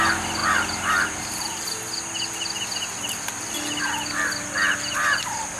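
A bird calling in two runs of about four short, rough calls, one at the start and one about four seconds in, over a steady high insect drone.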